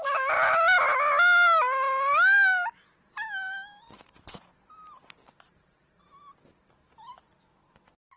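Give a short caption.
Puppies howling.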